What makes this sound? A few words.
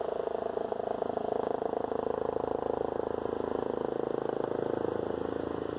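helicopter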